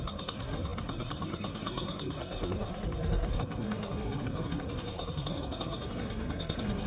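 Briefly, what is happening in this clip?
Small motorcycle engine running at low revs with a rapid, even pulsing beat.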